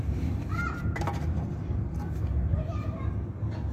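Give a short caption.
Steady low background rumble with faint children's voices in the distance and a few light clicks of plastic toy furniture being handled and set down.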